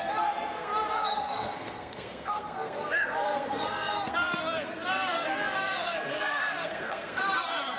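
Spectators and coaches at a wrestling match yelling over one another, many voices at once. Near the end the yelling drops away and a brief shrill tone sounds.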